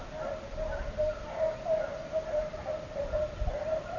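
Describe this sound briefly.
A pack of deer hounds baying in the distance on a running chase, their voices overlapping into a continuous wavering cry. Wind buffets the microphone with low rumbles.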